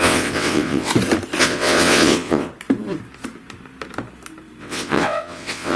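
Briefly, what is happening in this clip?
Clear plastic blister packaging being handled and flexed, crinkling and crackling in irregular clicks, with a couple of brief lulls.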